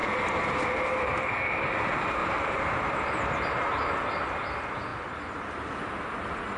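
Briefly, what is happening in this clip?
A BLS MUTZ double-deck electric train running away into the distance, its motor whine sinking slightly in pitch as it fades.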